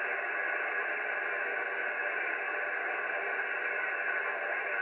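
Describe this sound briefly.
Steady static hiss from a shortwave ham radio receiver tuned across the 40-metre band in single-sideband mode, with no station coming through clearly. The hiss is held to a narrow, voice-width band of pitch.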